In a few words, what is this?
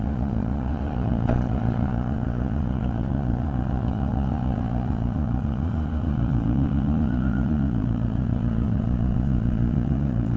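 car engine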